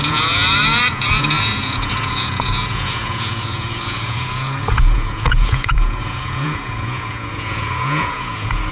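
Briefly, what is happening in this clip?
Snowmobile engine under throttle while riding.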